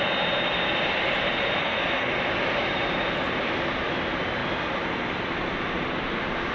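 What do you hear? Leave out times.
Boeing 747-8's four GEnx-2B turbofan engines running at taxi power.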